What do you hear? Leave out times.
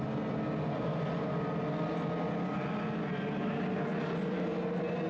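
A field of dwarf race cars with their engines running steadily at low speed, several engine notes overlapping in one continuous drone.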